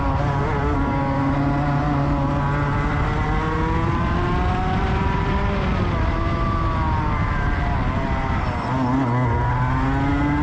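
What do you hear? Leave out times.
Go-kart engine running hard on track, its pitch climbing and falling repeatedly as the driver accelerates and brakes through the corners, heard from onboard the kart.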